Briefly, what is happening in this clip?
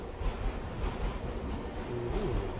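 A train running past.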